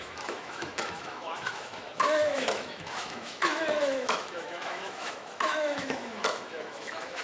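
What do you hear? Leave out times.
Pickleball rally.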